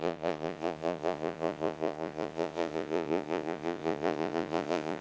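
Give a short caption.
Queensland Rail C17 class 4-8-0 steam locomotive starting a train: exhaust chuffs that quicken steadily as it gathers speed.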